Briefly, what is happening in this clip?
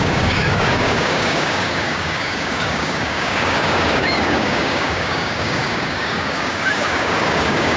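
Small waves washing in over a shallow, rocky shoreline.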